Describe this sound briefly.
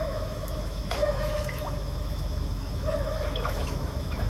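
Swimming-pool water lapping and dripping around a swimmer.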